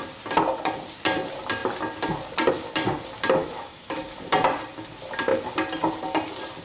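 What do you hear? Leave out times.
Sliced onions, shallots, dried red chillies, ginger and garlic sizzling in hot oil in a pan while a spatula stirs them, with frequent sharp scrapes and clicks of the spatula against the pan.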